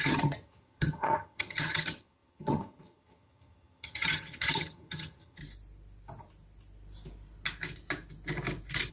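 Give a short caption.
Metal clicks, clacks and sliding of an AR-15 being stripped by hand: the upper receiver opened and the bolt carrier group and charging handle pulled out and set down, giving a run of irregular sharp clicks.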